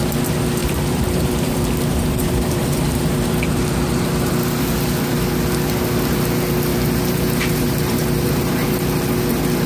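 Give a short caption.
Steady rain falling.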